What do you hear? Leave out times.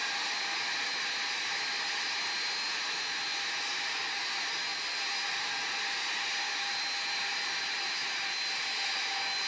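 Rolls-Royce RB211-524GT turbofan on a Boeing 747-400 running at high power in a ground engine run for an air-flow test. The sound is a loud, steady rushing noise with a high, steady whine over it.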